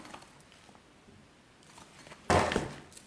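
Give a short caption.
Three short knocks as a metal modelling tool and hands bump against a worktable.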